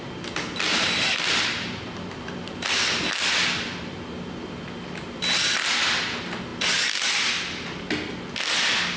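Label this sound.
cordless drill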